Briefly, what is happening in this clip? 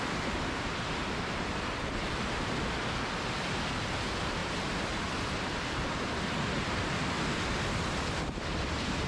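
Whitewater rapids rushing loudly and steadily around a catamaran raft's pontoons, with wind buffeting the microphone.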